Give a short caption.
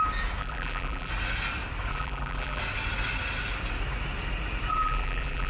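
Diesel trucks passing on the road: a steady low engine rumble with tyre and road noise.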